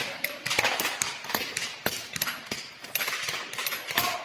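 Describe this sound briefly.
Dense, irregular clicks and knocks, many hard short impacts in quick succession.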